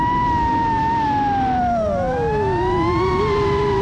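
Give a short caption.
FPV racing quadcopter's brushless motors and propellers whining in flight, the pitch following the throttle.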